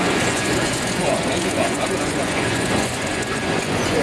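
Automatic pillow-type (flow-wrap) packing machine running steadily as it wraps face masks in plastic film, an even mechanical running noise with a faint steady high tone.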